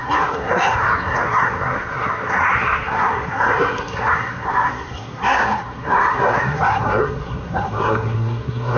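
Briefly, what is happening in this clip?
German Shepherd puppy barking and yipping again and again, short high calls coming in quick runs with brief pauses between them.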